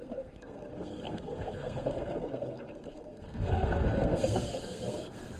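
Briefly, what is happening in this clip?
Scuba diver breathing through a regulator underwater.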